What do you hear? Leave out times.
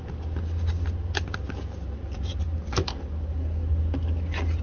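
A trading card slid into a soft plastic penny sleeve: light rustling and scraping of card against plastic, with scattered small clicks and taps as it is handled.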